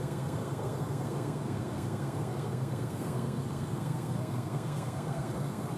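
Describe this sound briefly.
Steady street traffic noise with a low engine hum.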